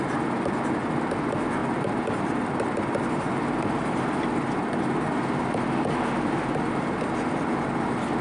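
Stylus tapping and scratching on a pen tablet during handwriting: faint, irregular soft ticks over a steady background hiss.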